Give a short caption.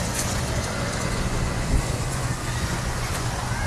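Quad bike (ATV) engines running on a dirt track.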